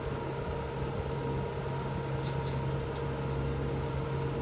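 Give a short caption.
Case JX100 tractor's diesel engine running steadily under load as it pulls a subsoiler shank through the soil, with a few short faint ticks now and then.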